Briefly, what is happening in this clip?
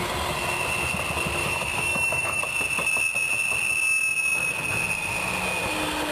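Loaded container wagons of a freight train rolling past under sudden braking: wheels squealing in several steady tones over a dense, rapid clatter and banging of flat-spotted wheels.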